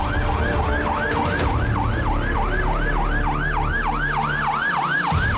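Emergency vehicle siren in a fast yelp, its pitch rising and falling about four times a second, over a low vehicle rumble.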